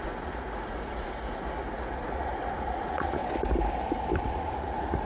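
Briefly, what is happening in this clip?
Steady low rumble of wind on the microphone with a few sharp clicks.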